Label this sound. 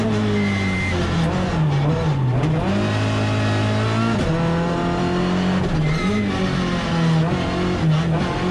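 car engine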